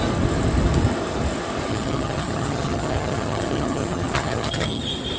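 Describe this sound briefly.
Steady roar of a busy commercial kitchen, with oil sizzling and spices frying on a large flat iron tawa over a gas flame, and a few light clanks.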